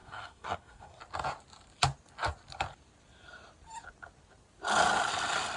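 Rubber balloon rubbed and stretched between the fingers as its neck is knotted, a run of short squeaks and rubs. About four and a half seconds in, a long breath is blown into a new balloon to inflate it, the loudest sound, fading over a second or so.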